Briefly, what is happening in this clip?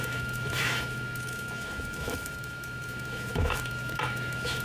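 Hands kneading and pressing a crumbly flour dough on a wooden board: scattered soft thumps and taps.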